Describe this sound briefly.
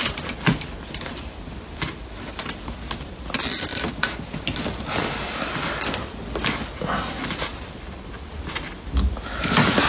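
Nylon cable ties being zipped tight around a rubber anti-roll bar bush, the ratchet rasping and clicking, with scattered clicks and knocks from handling the plastic bar-clamp jig.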